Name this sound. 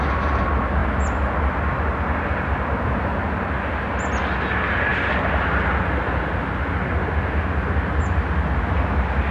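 diesel locomotive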